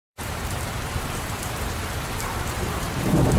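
Steady rain with low rumbling thunder, growing louder near the end.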